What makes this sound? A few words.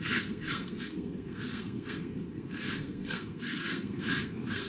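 safety razor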